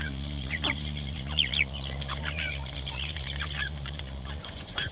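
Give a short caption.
Farm poultry calling: a steady stream of short, high calls from several birds. A low steady hum runs underneath and grows louder in the later part.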